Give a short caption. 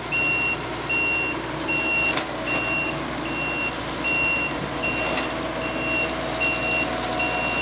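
Claas Tucano combine harvester's engine running with its reversing alarm beeping steadily, one high tone on and off at an even pace.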